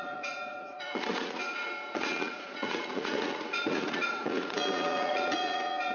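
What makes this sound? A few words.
church bell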